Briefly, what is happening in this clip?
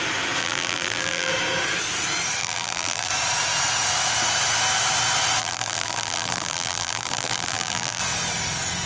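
Corded electric drill mounted in a homemade drill press, running and drilling into a workpiece, its motor whine shifting in pitch as the bit is fed down.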